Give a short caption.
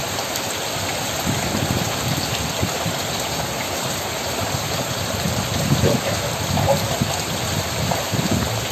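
Steady rain falling on trees, roofs and the yard, an even hiss.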